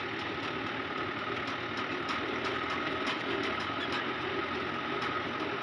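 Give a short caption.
Fiat 640 tractor's diesel engine running steadily while driving, heard from the driver's seat.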